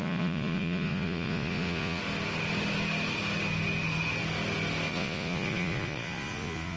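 Off-road 4x4's engine held at steady high revs under load while pushing through a hard trail section, then the revs falling away about five and a half seconds in.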